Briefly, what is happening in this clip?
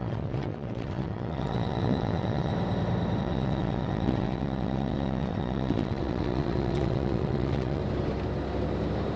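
Cabover Peterbilt semi truck's diesel engine and road noise inside the cab while cruising at highway speed.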